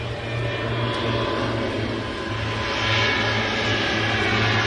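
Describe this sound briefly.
de Havilland Canada DHC-6 Twin Otter's twin PT6A turboprops passing low overhead on approach.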